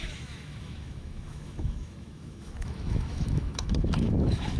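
Wind rumbling on the camera microphone, with a louder gust about three and a half seconds in and scattered light clicks of handling.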